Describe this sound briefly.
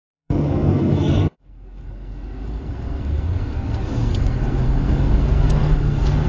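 A car driving, heard from a dashcam inside it: steady engine and road noise with a low hum.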